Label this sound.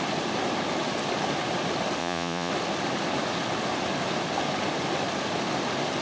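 creek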